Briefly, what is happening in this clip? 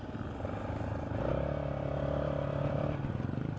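Yamaha sport ATV engine running under throttle while riding over sand. Its note rises and falls, with a few brief dips where the throttle is let off.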